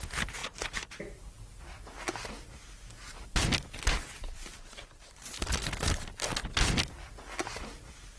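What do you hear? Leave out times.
Footsteps and paper rustling and crinkling as things are handled on a paper-covered table, broken by a few sharp knocks.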